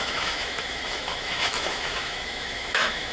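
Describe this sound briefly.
Scattered light clicks and taps of tools being handled.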